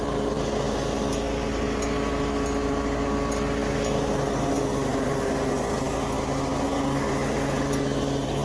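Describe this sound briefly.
Walk-behind gas lawn mower with a Briggs & Stratton engine running steadily while cutting grass.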